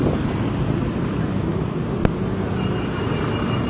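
Outdoor urban background noise: a steady low rumble with one sharp click a little past the middle, and a faint high steady tone near the end.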